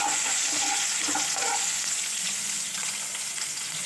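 Chopped garlic, ginger and green chillies sizzling in hot oil in a kadai, stirred with a spatula in the first seconds; the sizzle eases off a little toward the end, with one short click near the end.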